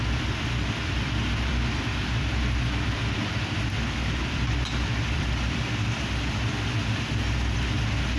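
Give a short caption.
Lamb sambusas sizzling steadily in hot oil in a frying pan, an even crackling hiss.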